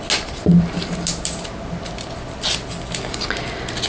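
Washi tape being pulled off its roll and torn by hand: a few faint, scattered crackles and snaps.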